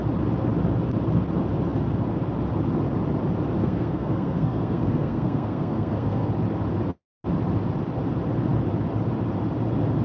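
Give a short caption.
Steady road and tyre noise with engine hum inside a car cruising at motorway speed.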